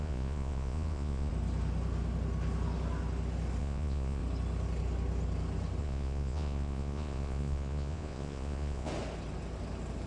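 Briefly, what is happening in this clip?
Boat engine running with a steady low drone.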